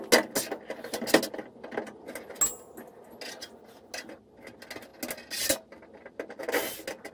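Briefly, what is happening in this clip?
Cordless electric screwdriver running in a series of short bursts with pauses between them, driving screws back into the sheet-metal back panel of a tumble dryer.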